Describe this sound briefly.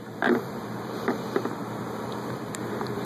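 Small balls of a tabletop toy pool table clacking against each other and the rails, and dropping into the pockets, as a cat paws them.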